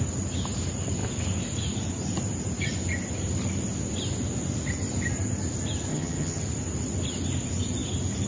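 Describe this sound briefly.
Steady high-pitched insect drone.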